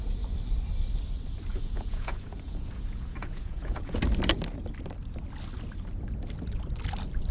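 Wind rumbling steadily on the microphone of a camera on a kayak on choppy water, with scattered clicks and knocks, the loudest a little past four seconds in.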